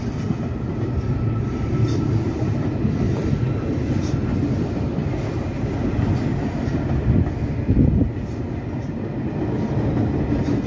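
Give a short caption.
High-speed electric train rolling slowly across the station approach tracks.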